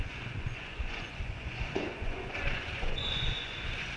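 Indoor ice rink ambience: distant skates scraping on the ice, echoing through the hall, over uneven rumble on the camera's microphone. A thin steady high tone sounds for about a second, starting about three seconds in.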